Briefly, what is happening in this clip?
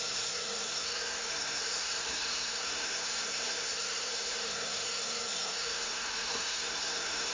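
Henry cylinder vacuum cleaner running steadily, with a constant whine over its rushing suction as the nozzle is worked over carpet.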